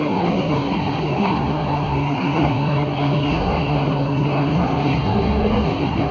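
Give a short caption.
Express passenger train coaches speeding past at close range: a loud, steady rush and clatter of wheels on the rails.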